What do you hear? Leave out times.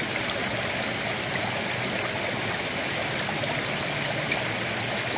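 Shallow mountain stream running steadily over and between boulders, water rushing and splashing through the rocks.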